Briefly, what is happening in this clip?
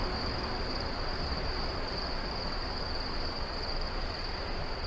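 Crickets trilling in one unbroken, high-pitched trill over a soft, steady hiss.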